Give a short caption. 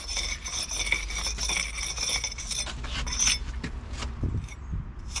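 Steel jointing iron scraping along fresh mortar joints in brickwork: repeated scratchy strokes with a thin, high squeak.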